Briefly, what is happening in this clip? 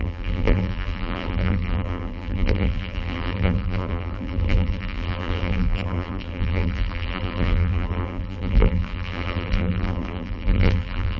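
Racing quad scull being rowed.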